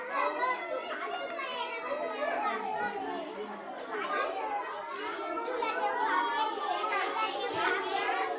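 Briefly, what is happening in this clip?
Many young children talking and calling out over one another, a continuous babble of kids' voices with no single speaker standing out.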